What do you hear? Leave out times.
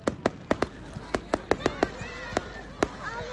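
Fireworks display going off.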